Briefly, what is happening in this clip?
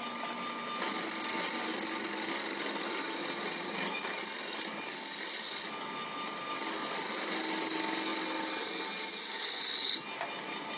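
Hand turning tool cutting into a spinning wooden blank on a wood lathe: a continuous rasping hiss of shavings peeling off, broken by several short pauses when the tool lifts off the wood. Under it runs the steady hum of the running lathe.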